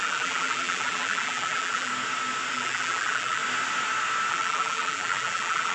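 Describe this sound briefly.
Angle grinder with a wire brush running steadily with a high whine, scouring rust off the sheet-metal edge of a refrigerator cabinet to take it down to bare metal before repainting.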